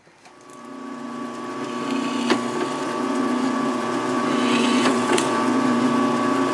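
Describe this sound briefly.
Benchtop drill press motor running.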